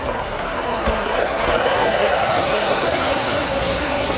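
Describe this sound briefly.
Class 156 Sprinter diesel multiple unit running past along a station platform.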